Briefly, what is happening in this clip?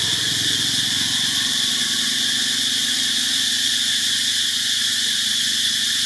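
Steady outdoor insect chorus, an unbroken high-pitched drone at an even level.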